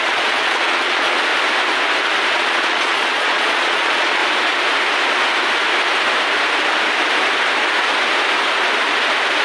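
A steady, even rushing hiss with no breaks or changes in level.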